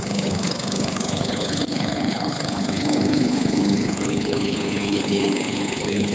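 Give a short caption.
Gasoline walk-behind lawn mower engine running steadily while cutting grass.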